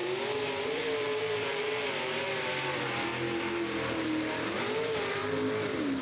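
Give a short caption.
Multi-engine modified pulling tractor revving hard under load as it pulls the sled.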